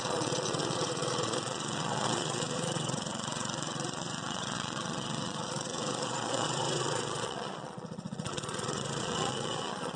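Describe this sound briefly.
Small single-cylinder Briggs & Stratton engine, about 8 horsepower, running on a three-wheeler as it is ridden.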